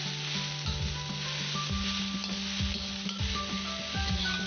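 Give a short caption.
Leafy greens sizzling in oil in a hot stainless-steel wok, stir-fried with a metal spatula that scrapes and clicks against the pan in repeated strokes.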